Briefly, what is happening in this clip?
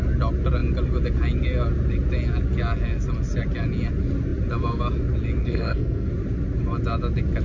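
Steady low rumble of a car driving along a road, heard from inside the cabin, easing slightly in the later part.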